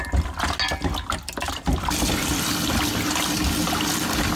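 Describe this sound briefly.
Gloved hands rubbing and squelching wet raw pork spare ribs in a stainless steel bowl.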